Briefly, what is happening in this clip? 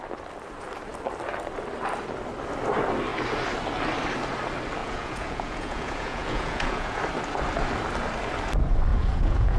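2020 Toyota 4Runner under way: a steady rush of road and wind noise.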